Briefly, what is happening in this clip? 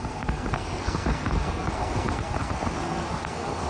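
Road traffic heard from a moving vehicle: a steady low engine and tyre rumble.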